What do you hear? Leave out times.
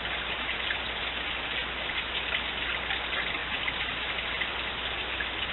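Backyard urn fountain running, its water spilling over the rim and splashing into the stone basin below: a steady patter of falling water with many small droplet splashes.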